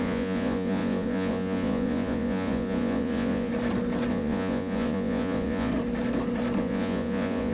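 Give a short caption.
Sailrite Ultrafeed sewing machine driven by its WorkerB Power Pack motor at the lowest speed setting with the pedal fully down, stitching through four layers of Sunbrella fabric at about 140 stitches per minute. A brief tap comes first.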